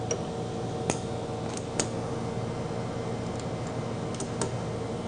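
A few light metallic clicks and taps, the sharpest about one and two seconds in, as a lathe arbor carrying a pressed-on part is fitted into the lathe chuck. A faint steady hum runs underneath.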